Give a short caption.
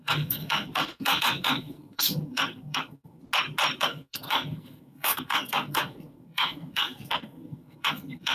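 A marker writing on a board.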